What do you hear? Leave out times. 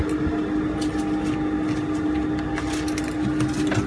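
Juki industrial sewing machine's motor humming steadily, with scattered clicks and taps from the machine and handling of the work.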